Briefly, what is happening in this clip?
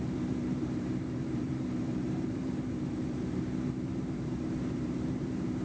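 Boeing 757-200 turbofan engines running steadily, heard inside the cabin over the wing: a constant low hum of a few steady tones over rushing air noise.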